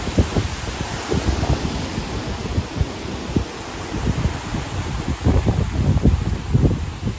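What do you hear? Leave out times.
Gusty wind buffeting the phone's microphone in uneven low rumbles.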